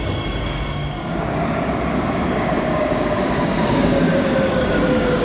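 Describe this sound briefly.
Madrid Metro CAF Series 3000 train running into an underground station, a steady rumble of wheels under an electric motor whine.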